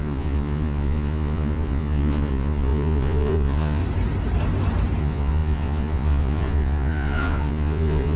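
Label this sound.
train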